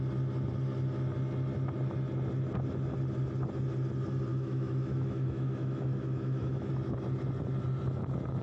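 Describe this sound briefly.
Twin 15 hp outboard motors running steadily with the boat under way, a constant engine drone over the rush of water from the hull and wake.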